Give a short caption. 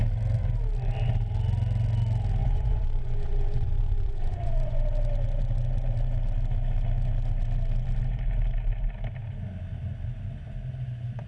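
Go-kart engine heard onboard, its pitch rising and falling as the throttle opens out of corners and closes into them.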